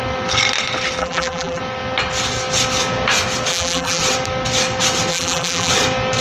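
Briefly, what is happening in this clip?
Fast back-and-forth scraping and scrubbing strokes of a hand tool on steel, cleaning slag off a fresh stick weld around the base of a steel pipe post.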